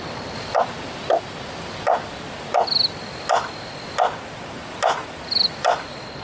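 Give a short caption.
Sharp knocks and clicks from handwork on a bamboo footbridge and its bank.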